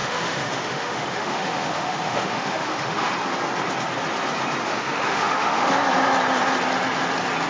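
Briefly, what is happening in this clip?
Tri-ang OO-gauge model train running on its track: the locomotive's electric motor whines steadily over the sound of the wheels running on the rails.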